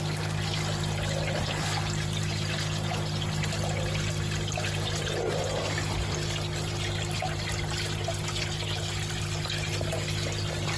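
Water trickling and pouring into a koi pond, over a steady low hum.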